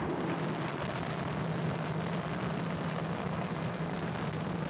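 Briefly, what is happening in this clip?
Rocket engine noise from Starship's Super Heavy booster climbing under its 33 Raptor engines: a steady low drone with dense crackle throughout.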